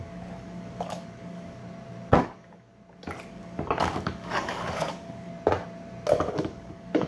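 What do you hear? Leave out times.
Pink slime pressed and worked by hand on a tabletop, giving small sharp clicking pops.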